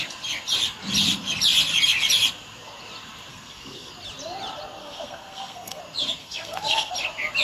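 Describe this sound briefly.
Sparrows chirping in scattered bursts of quick, high chirps.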